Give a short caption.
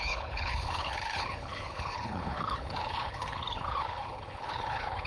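A large flock of sandhill cranes calling all at once, many overlapping rolling, rattling bugle calls in a continuous chorus.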